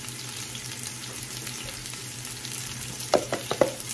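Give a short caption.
Sausage and chicken pieces sizzling in hot oil in a stockpot, with a steady hiss. A wooden spoon scrapes and knocks against the pot as they are stirred.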